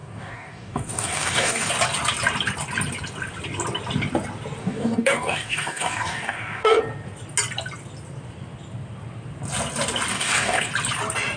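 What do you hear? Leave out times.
Rinse water poured off rice from one stainless steel pot into another, in two pours. Between and after the pours come sharp clinks of the steel pots knocking.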